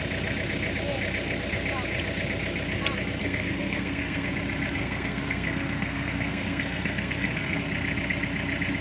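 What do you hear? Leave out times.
An engine running steadily at an even speed, a constant drone with a low hum that does not change.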